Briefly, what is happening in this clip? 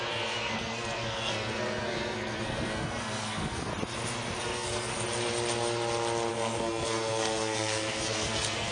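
Propeller aircraft flying over with a steady engine drone.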